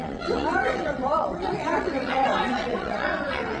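Indistinct chatter: several voices talking, away from the microphone, in a large indoor hall.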